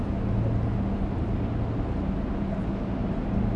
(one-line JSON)
{"title": "Namur, Belgique - Boat on the Sambre river", "date": "2018-11-23 18:50:00", "description": "The container ship called Alain (IMO 226001470) is passing on the Sambre river.", "latitude": "50.46", "longitude": "4.87", "altitude": "77", "timezone": "GMT+1"}